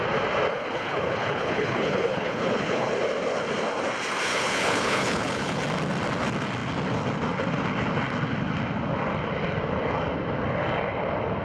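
A Thunderbirds two-seat F-16D jet taking off in afterburner. A loud steady roar sharpens and grows hissier about four and a half seconds in as the jet passes, then eases as it climbs away.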